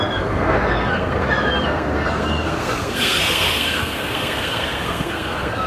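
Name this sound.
tram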